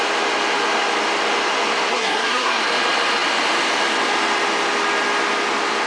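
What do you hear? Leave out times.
Cooling fans of a render farm of six open-frame Core 2 Quad PCs running together: a steady, even whir and hiss with a few constant hum tones.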